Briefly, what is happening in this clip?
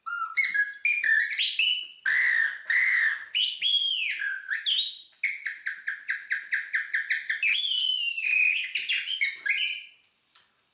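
A Birdywhistle, a small bird-call whistle held in the mouth, blown to imitate birdsong.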